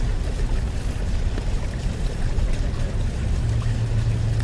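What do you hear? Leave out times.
Steady low rumbling noise with a faint hiss over it.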